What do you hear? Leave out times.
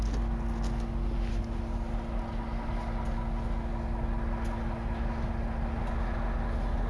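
Diesel freight train passing.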